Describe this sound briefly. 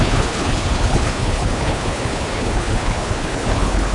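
Waterfall rushing steadily, a continuous noise of falling water.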